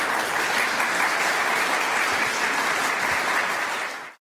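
Audience applauding steadily, then fading out quickly about four seconds in.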